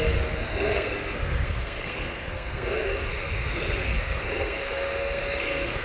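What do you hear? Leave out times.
Ski-Doo Alpine II snowmobile's two-stroke engine running, heard faintly as a low rumble with a tone that swells and fades.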